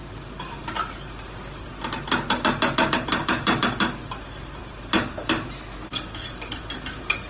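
A spoon clinking rapidly against a small metal tin while candle wax melts in it over simmering water, about seven light clicks a second for some two seconds, followed by two sharper knocks a fraction of a second apart.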